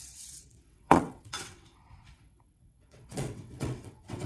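Kitchen clatter: a sharp knock about a second in, then a run of knocks and clinks of dishes and utensils near the end.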